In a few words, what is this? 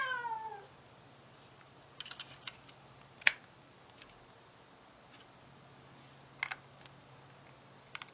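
animal call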